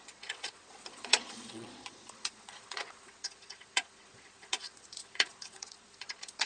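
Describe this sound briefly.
Irregular small metallic clicks and ticks as steel pliers and a pick pry at a ball bearing's brass cage to take it apart, the metal parts knocking against each other.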